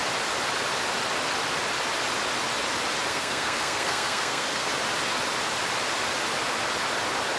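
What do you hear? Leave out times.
Homemade jet engine running at high thrust, a loud, steady jet roar.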